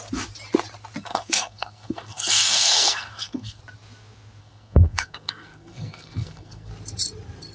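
An inflated long modelling balloon being handled: rubber rubbing, with small clicks and scrapes. A brief rushing noise comes about two seconds in, and a single sharp thump about four and a half seconds in is the loudest sound.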